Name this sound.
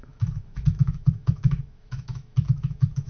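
computer keyboard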